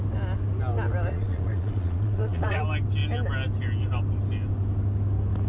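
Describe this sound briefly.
Steady road and engine noise inside a car cabin at highway speed, with a strong low drone. A voice speaks briefly a couple of times over it.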